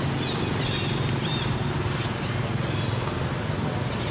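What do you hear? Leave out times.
A few short, high animal chirps in the trees, some falling in pitch, over a steady low rumble on the microphone.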